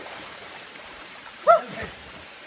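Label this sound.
splash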